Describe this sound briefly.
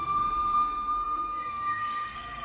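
Massey Ferguson 148 tractor's three-cylinder diesel engine running loudly.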